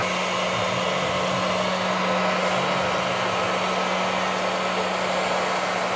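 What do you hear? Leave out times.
Bosch heat gun running steadily, its fan blowing with a constant hum and a thin steady whine, as it shrinks heat-shrink tubing over a cable splice.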